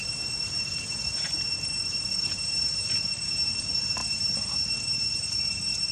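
A steady high-pitched insect drone, one unbroken tone with a fainter overtone above it, over a low rumble and a few faint short sounds.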